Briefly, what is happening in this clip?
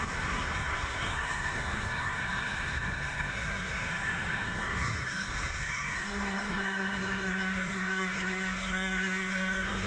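IAME KA100 single-cylinder two-stroke kart engine heard from onboard at racing speed. It revs up hard along the straights, and its pitch drops off several times as the driver lifts for corners.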